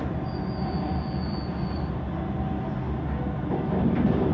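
Siemens Inspiro metro train running along elevated track, heard from inside the car: a steady rumble of wheels on rail, with a thin high-pitched whine for the first two seconds. The rumble grows a little louder near the end.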